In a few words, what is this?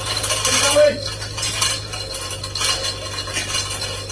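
chain hoist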